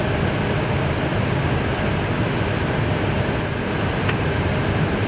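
Steady rushing cockpit noise of an Airbus A320 on final approach, with landing gear down and flaps at full.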